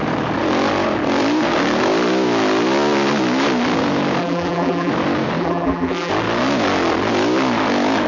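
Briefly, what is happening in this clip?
Yamaha YZ450F four-stroke single-cylinder motocross engine heard from the rider's helmet camera, revving hard up and down over and over as it is ridden around a dirt track.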